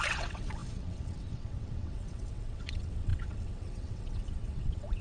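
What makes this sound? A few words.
water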